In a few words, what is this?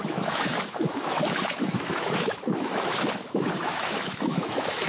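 footsteps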